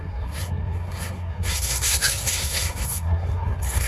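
Steel trowel scraping wet mortar across concrete block: several short gritty strokes, the longest about two seconds in.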